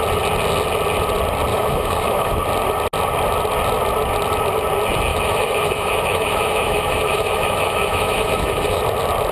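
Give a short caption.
Steady rush of wind and road noise from a road bike riding at speed, picked up by a handlebar-mounted GoPro inside its housing, which muffles it into a dull, even roar.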